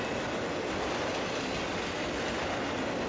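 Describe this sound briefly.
Freight train's autorack cars rolling past, steel wheels rumbling on the rails.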